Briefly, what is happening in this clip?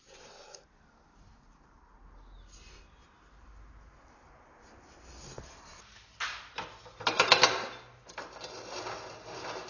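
Electric power tool running under load, abrading metal with a steady motor hum under a harsh scraping noise.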